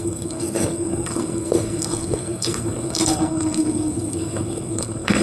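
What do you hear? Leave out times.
Wet squishing and sticky clicks of eating rice and chicken curry gravy by hand: fingers mashing and mixing rice into gravy on a plate, and mouth sounds. The clicks come a few at a time.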